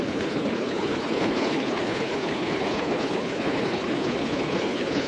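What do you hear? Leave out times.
An aircraft passing low overhead, its engine drone shifting in pitch, over the steady wash of breaking surf.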